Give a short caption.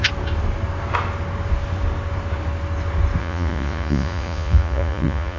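Background noise through open microphones on a video call: a steady low rumble and a thin constant hum.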